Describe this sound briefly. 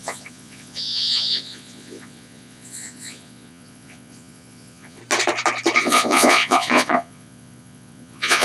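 Plastic baby bottle being tipped and shaken, with vinegar sloshing and rattling against baking soda inside in quick strokes. A short fizzing hiss follows as the reaction releases carbon dioxide.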